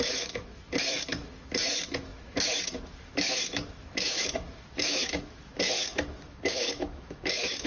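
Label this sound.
ratchet wrench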